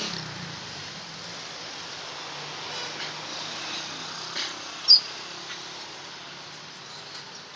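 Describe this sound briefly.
Street traffic.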